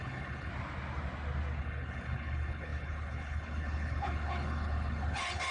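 A train running with a steady low rumble, then a locomotive horn sounds near the end in a few quick short blasts that run into a long one.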